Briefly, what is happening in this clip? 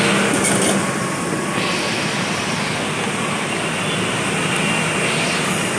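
Street traffic noise.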